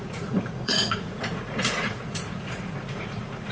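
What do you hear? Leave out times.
Metal spoon and chopsticks clinking and scraping against bowls while eating: scattered separate clinks.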